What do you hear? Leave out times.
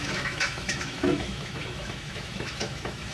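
Kitchen tap running into a metal sink as raw chicken is rinsed under it, a steady hiss of water with a few brief knocks against the sink.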